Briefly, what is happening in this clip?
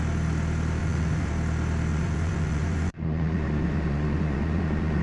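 Diesel engine of a CAT 420E backhoe idling steadily.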